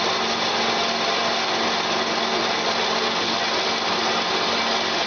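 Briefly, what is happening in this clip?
Behringer-Vernet HBP 530 mitre bandsaw running steadily through a steel section, an even machine noise with several constant whining tones.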